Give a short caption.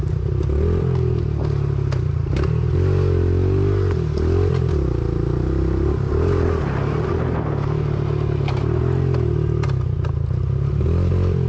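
Honda mini dirt bike's small single-cylinder four-stroke engine being ridden, revving up and easing off over and over, with occasional rattles and clicks.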